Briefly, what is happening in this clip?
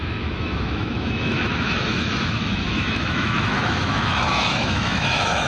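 Boeing 737-800 twin CFM56 turbofan engines at take-off power as the jet climbs out overhead. The sound is loud, with tones sliding down in pitch as the plane passes.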